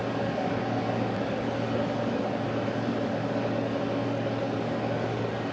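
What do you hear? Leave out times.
Steady hum with a constant low drone and fan-like hiss from a powered-up Dahlih DL-MCV1020B CNC vertical machining center standing idle.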